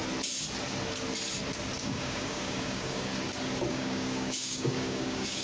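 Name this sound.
pneumatic press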